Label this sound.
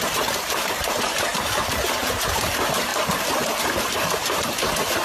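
water splashing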